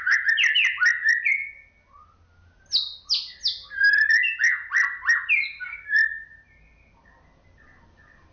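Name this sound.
songbird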